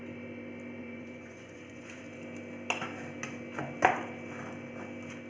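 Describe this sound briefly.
A metal cooking pan clinking and scraping against a steel strainer in a sink as boiled noodles are tipped into it. There are a few sharp knocks.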